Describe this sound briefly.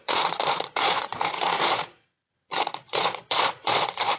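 Hands handling LEGO pieces: a run of short, irregular scraping and rustling sounds as a googly-eye piece is pressed onto a brick and pieces are searched through in the storage bin.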